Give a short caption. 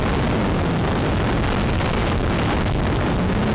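Airflow rushing over the onboard camera's microphone of a battery-powered RC airplane in flight, mixed with its motor and propeller running.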